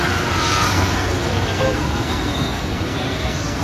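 Steady low background rumble, like road traffic, with faint distant voices.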